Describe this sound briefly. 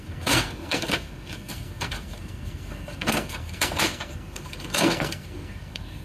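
Plastic scraping, clicks and knocks as the scanner unit and top cover of an HP Laser MFP 135 laser printer are lifted open and handled.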